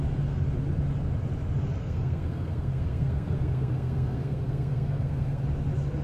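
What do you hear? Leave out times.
Engine and road noise of a moving road vehicle, heard from inside it: a steady low hum that holds its pitch, with a few faint clicks.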